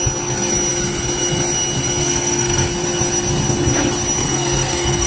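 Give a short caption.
Greenworks pressure washer running steadily, its motor and pump giving a constant whine under the hiss of the high-pressure water jet spraying the truck's side panels.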